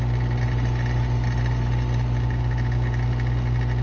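Vacuum pump running steadily with a constant low hum, drawing the chamber down to about 12% of atmospheric pressure.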